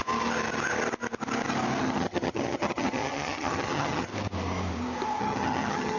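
Car engine revving hard, its pitch rising and falling repeatedly as the car accelerates and slows through tight manoeuvres; the sound cuts out for brief instants many times.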